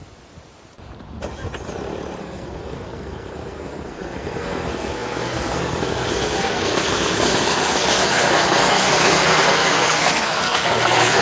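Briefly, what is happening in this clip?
Mercedes-Benz E-Class All-Terrain estate driving over snow: engine running and tyres on the snowy track.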